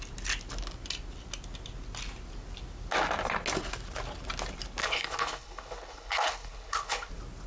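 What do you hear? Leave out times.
Small plastic toy eggs being cracked open by hand: an irregular run of plastic cracks, clicks and crinkles.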